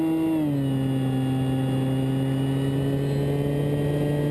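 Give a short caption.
Multiplex Mentor RC plane's electric motor and propeller in flight, heard from the airframe as a steady hum.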